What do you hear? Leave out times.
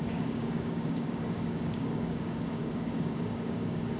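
Steady low mechanical hum.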